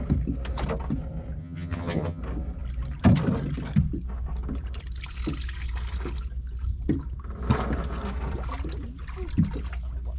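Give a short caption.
Seawater trickling and splashing, with irregular sharp knocks, as a line of shell octopus traps is hauled up and handled. A steady low rumble runs underneath.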